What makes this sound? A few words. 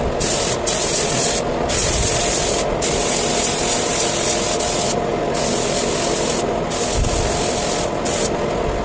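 spray gun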